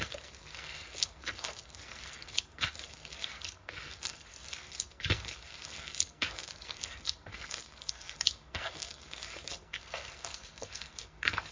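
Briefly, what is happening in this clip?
Hand kneading soft bakpia dough in a plastic bowl.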